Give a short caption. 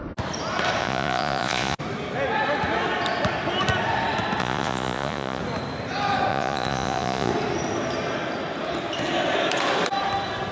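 Basketball game sounds in a gym: a ball bouncing on the court floor and sharp knocks of play, under shouting and chatter from players, coaches and spectators, echoing in the large hall.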